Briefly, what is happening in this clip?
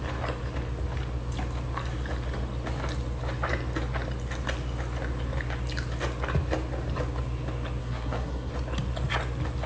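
A person chewing a mouthful of chicken and rice close to the microphone, with many small wet clicks and smacks over a steady low hum.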